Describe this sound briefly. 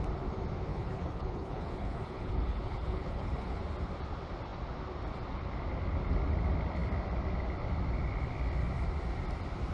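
Steady low rumble of a commuter train approaching on wet tracks.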